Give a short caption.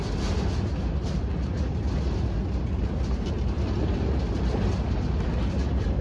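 Narrow-gauge train carriage running along the track, heard from aboard: a steady rumble with light clattering of the wheels on the rails.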